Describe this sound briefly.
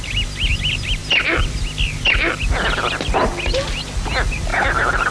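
A troop of monkeys calling: many short, high-pitched chirps and cries overlapping one another.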